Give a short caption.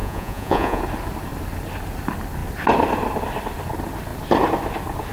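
Tennis racket strings hitting the ball in a rally.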